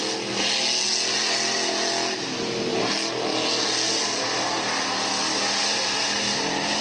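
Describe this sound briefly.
Mud-racing pickup truck engines revving hard, the pitch rising and falling as the trucks run through a mud pit. The engine noise is continuous and loud.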